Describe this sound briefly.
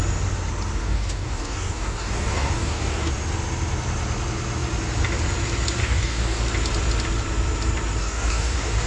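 Truck engine and road noise heard from inside the cab: a steady low rumble while the truck drives.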